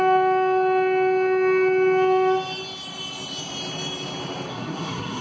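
Train horn sounding one long, steady blast of nearly three seconds that stops abruptly, followed by the steady rumble of the train and street traffic.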